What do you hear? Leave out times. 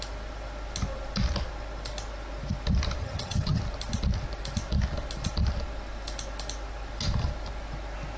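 Computer keyboard being typed on in irregular short runs of keystrokes.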